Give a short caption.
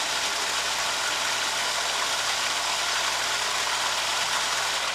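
Small electric mini food chopper running, blending roasted serrano peppers, garlic and olive oil into a sauce.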